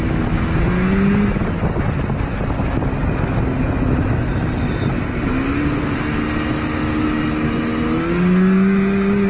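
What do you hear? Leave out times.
Engine-swapped go-kart's Yamaha Phazer two-stroke twin snowmobile engine pulling hard down the road, its note holding steady for stretches.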